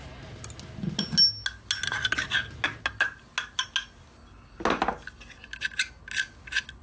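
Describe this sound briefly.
Sharp metallic clicks and clinks as a cast-aluminium satellite dish LNB housing is handled, some with a short ring.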